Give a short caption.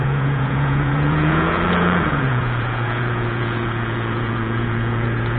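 Sea-Doo personal watercraft engine running under way, with water rushing and splashing at the hull.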